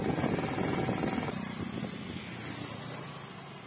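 Butt fusion welding machine running with a steady mechanical drone while it presses the two heated HDPE pipe ends together. The drone is loud for about the first second and a half, then drops to a lower level.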